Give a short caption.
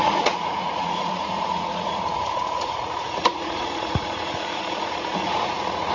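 Factory machinery working in a repeating cycle.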